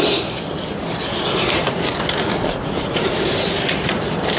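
Release paper being peeled off the adhesive back of a peel-and-stick EPDM rubber pitch pan, with the paper rustling and the flange pressed down by hand. There is a louder rustle just after the start and a few sharp clicks later on.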